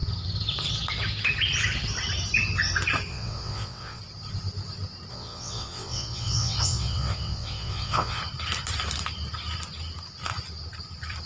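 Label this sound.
bulbul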